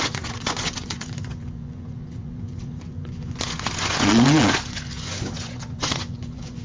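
Foil wrapper of a baseball card pack torn open and crinkled in the hands. A louder rustle of foil and cards comes about four seconds in, and a short one near the end.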